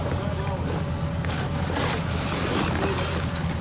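Cardboard box being handled and its flaps opened, with a few short sharp rustles, the loudest about one and a half seconds in, over a steady low hum.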